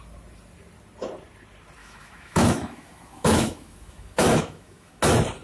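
A long bar rammed repeatedly against the steel drop side of a truck bed: one light knock, then five heavy bangs about a second apart, each ringing briefly.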